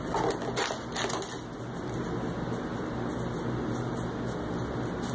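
German shepherd puppies playing and chewing a toy on a tile floor: a few short crunchy clicks and scrapes about half a second in.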